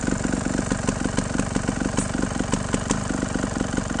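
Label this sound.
motorcycle engine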